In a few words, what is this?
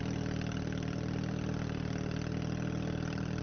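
lawn mower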